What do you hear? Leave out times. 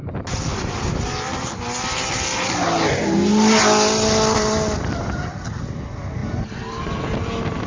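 Drift cars sliding sideways at full throttle, their engines revving hard and swinging up and down in pitch over the screech of spinning tyres. The sound comes in several loud bouts, as each car or pair sweeps through the corner.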